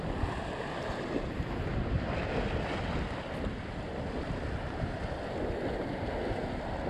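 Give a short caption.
Ocean swell surging and breaking against the rock ledge below, a steady wash of surf that rises and falls, with wind buffeting the microphone.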